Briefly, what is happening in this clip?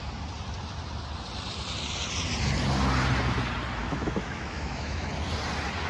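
Cars driving past on a rain-wet road, their tyres hissing on the water.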